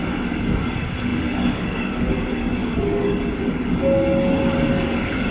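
A train running past on the track: a steady rumble of wheels on rail with several steady whining tones over it, and one higher tone standing out for about a second near the end.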